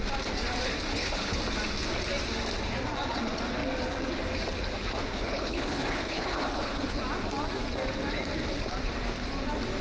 Marktplatz in Tübingen (ohne Wochenmarkt): Stimmen von Einheimischen und Touristen, Brunnen, Rathaus-Glockenspiel, Glocken verschiedener Kirchen in der Nähe.
Marketplace in Tübingen (without weekly market): Voices of locals and tourists, fountains, town hall glockenspiel, bells of various churches nearby.
Baden-Württemberg, Deutschland, 17 September, 12:00